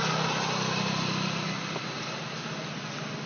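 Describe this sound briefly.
Motor traffic: a steady engine hum.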